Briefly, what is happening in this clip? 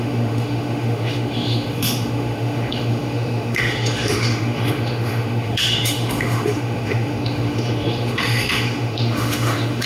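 Metal fork and spoon clinking now and then against a stainless steel bowl as noodles are eaten, about a dozen sharp clinks scattered through, over a steady low hum.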